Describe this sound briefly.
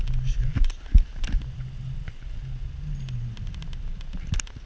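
Wind buffeting an action camera's microphone as a mountain bike rolls down a paved street, with scattered rattles and knocks from the bike over bumps.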